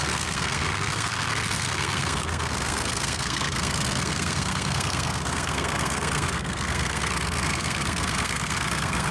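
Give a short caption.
Supercharged, methanol-fuelled Isotta-Fraschini W18 engine of a modified pulling tractor, blipped in several short revs.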